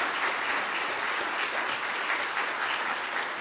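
Audience applauding, a steady round of many hands clapping to welcome a speaker to the lectern.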